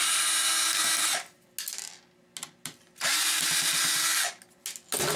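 Cordless drill driving out small laptop case screws in two runs of about a second and a quarter each, the motor spinning up and winding down each time. Sharp clicks come between the runs, and a short clatter comes near the end.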